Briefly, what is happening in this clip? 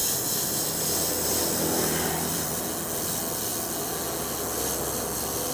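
1 kW handheld laser welder running a freehand seam on 1.5 mm stainless steel: a steady hiss of shielding gas and weld with a faint low hum underneath.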